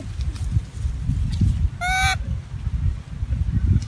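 A baby long-tailed macaque gives one short, high-pitched squeal about two seconds in.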